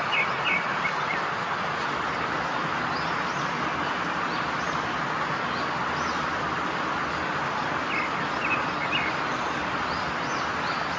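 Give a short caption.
Chicken frying in hot oil, a steady sizzle, with birds chirping in the background in two short bursts of quick chirps.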